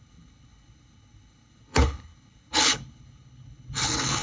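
Glass and bottle being handled on a hard surface: one sharp knock about two seconds in, a brief scrape, then about half a second of liquid splashing as whiskey is poured from the bottle into a glass.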